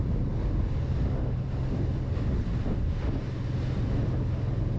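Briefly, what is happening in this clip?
Motorboat running fast through choppy water: a steady low engine drone under heavy wind noise on the microphone and the rush and splash of spray off the hull.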